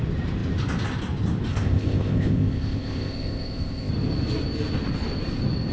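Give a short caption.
Flatcars carrying truck trailers in a BNSF intermodal freight train rolling past, with a steady rumble of wheels on rail.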